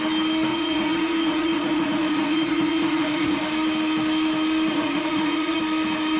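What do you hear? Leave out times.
Arno electric blender running steadily, blending a thick homemade requeijão mixture of cheese curds, milk and margarine.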